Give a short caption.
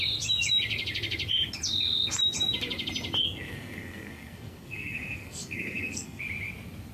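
Songbirds chirping and trilling in quick, varied phrases, some in fast runs of repeated notes, over a steady low hum.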